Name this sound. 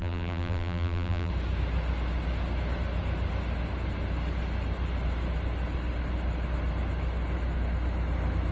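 ship engine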